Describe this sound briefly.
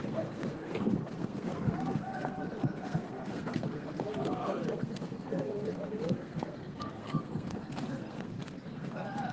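Running footsteps and knocks and rubbing of a hand-held phone microphone as the person filming runs, with scattered distant shouting voices.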